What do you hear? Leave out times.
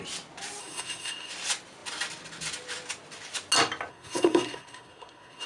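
A cloth rubbing oil into a wooden letter opener, soft and intermittent.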